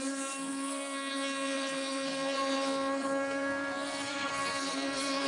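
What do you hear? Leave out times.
O.S. Max 50SX Hyper Ring two-stroke glow engine of a radio-controlled mono-hull boat running at high revs, a steady high-pitched buzz.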